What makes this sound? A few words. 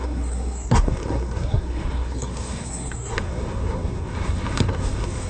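bee smoker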